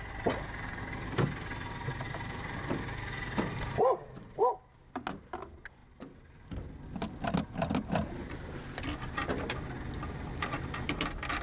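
A dog barks a few times, twice loudly about three and a half to four and a half seconds in, over a steady hum with a thin whine from the running electric air horn compressor. Then there are handling clicks and knocks in the motorhome cab, and just before the end the motorhome's engine is started and keeps running.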